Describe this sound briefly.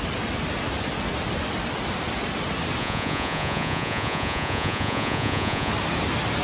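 Forest stream cascading over rock ledges.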